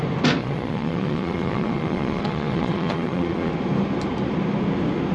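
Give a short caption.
Steady in-flight cabin noise of a Boeing 777-300ER.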